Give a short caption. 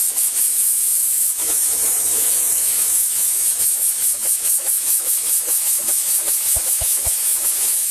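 High-pressure washer jet spraying the steel side panel and fuel tank of a truck: a steady, loud hiss of water blasting and spattering on metal.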